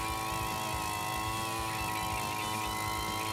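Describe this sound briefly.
Small engine of a PC-351E rice paddy weeder running steadily at a constant speed while it drives its rotary weeding wheels, with a wavering higher whine over the engine note.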